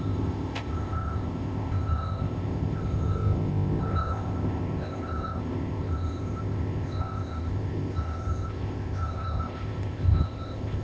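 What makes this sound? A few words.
backup alarm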